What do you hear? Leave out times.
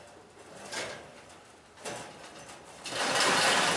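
Rabbits scuffling and shifting about on the wire floor of a hutch during a breeding attempt.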